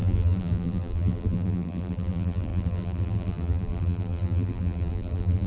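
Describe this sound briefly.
Freight cars rolling past on a curve: a steady low rumble of steel wheels on rail, with wind buffeting the microphone and a faint high squeal now and then.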